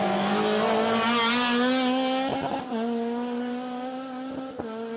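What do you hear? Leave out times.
Rally car engines revving hard as the cars pass one after another, pitch climbing and dropping with throttle and gear changes.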